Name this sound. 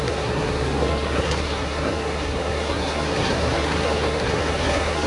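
minibus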